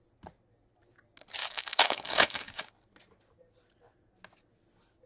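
Hockey trading cards being slid off a stack and handled, giving a crinkly rustle of about a second and a half, starting about one and a half seconds in. A couple of faint ticks come before and after it.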